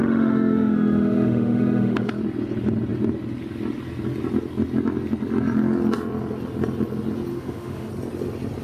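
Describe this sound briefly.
Vehicle engine running steadily while driving a rough offroad track, with some rattling.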